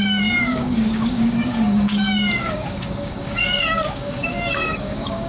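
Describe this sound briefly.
A cat meowing over and over, about six short meows, each falling in pitch.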